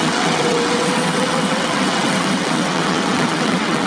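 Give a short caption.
500 Series Shinkansen (500 TYPE EVA) electric train moving slowly along the track by the platform: steady rolling and running noise with a faint whine that slowly rises in pitch.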